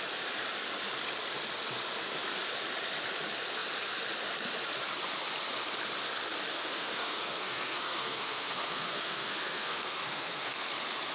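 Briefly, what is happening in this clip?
Steady rush of a shallow rocky stream, water running and splashing over stones, even and unbroken.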